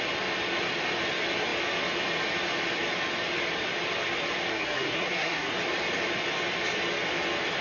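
Film soundtrack of steam blasting from an industrial plant's ventilation shaft: a steady hiss of rushing steam with a faint steady hum beneath, played through a room's loudspeakers.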